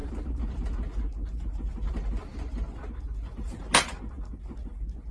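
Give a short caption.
A room shaking in an earthquake.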